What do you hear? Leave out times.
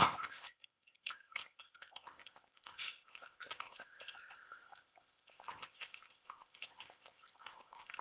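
Chicken curry simmering in a metal pan, with a steady patter of small bubbles and pops. Several louder scrapes and knocks of a steel ladle against the pan come in the first two-thirds.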